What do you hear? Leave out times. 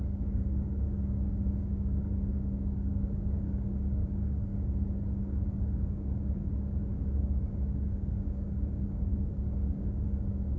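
Steady low drone of a container ship under way: a deep, unchanging rumble with a constant hum from the ship's engines and machinery.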